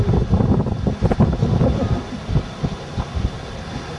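Wind buffeting the camcorder's microphone: an irregular low rumble with uneven thuds.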